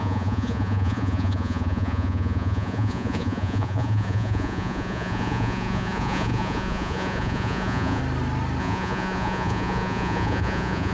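Yamaha Grizzly 700 ATV's single-cylinder four-stroke engine running steadily under load as the quad wades through shallow creek water, pulling a little harder and louder from about five seconds in.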